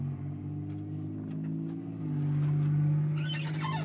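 The 352 cubic-inch V8 of a 1958 Ford Fairlane 500 Skyliner idling steadily, its note shifting slightly and getting a little louder about halfway through.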